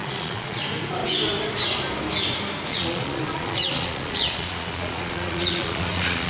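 A bird calling a string of short, high chirps that fall in pitch, about two a second with a short gap partway through, over a steady low rumble.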